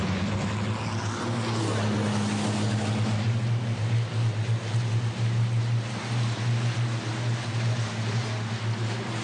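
Several racing trucks' diesel engines running hard at speed as the pack goes by, a loud steady engine note with a brief rise in pitch about one and a half seconds in.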